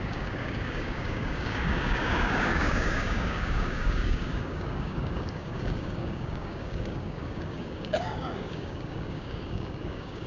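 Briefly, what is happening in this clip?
Wind rumbling on the microphone of a camera carried on a moving bicycle. A vehicle passes.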